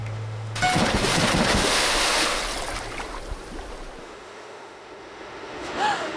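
A loud, sudden splash of people plunging into a river about half a second in, with churning water that dies away over a few seconds.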